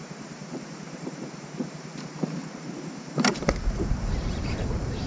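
An insect chirping in steady high pulses, about three a second. About three seconds in comes a sharp knock, followed by louder low rumbling noise.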